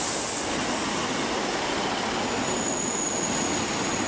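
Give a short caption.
British Rail Class 150 Sprinter diesel multiple unit running into a platform, its wheels and underfloor diesel engines loud and steady.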